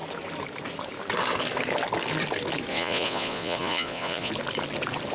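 Pot of curry chicken bubbling hard, a wet, crackling boil that gets louder about a second in, as the gravy is cooked down.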